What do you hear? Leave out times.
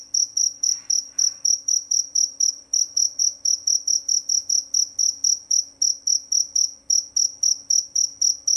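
A male jerabang field cricket stridulating with its wings raised.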